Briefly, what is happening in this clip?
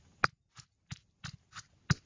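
Stone pestle knocking against a stone mortar while pounding shredded green papaya.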